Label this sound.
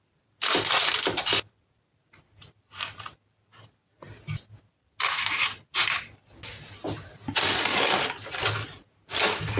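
spoon and bowl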